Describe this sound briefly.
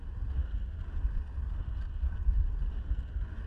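Inline skate wheels rolling steadily over asphalt, a continuous low rumble of road noise with wind buffeting the microphone.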